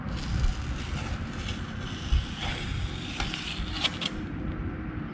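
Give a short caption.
Paper rustling and crinkling as a large sheet is pressed and smoothed over tape strips across a car's windshield opening.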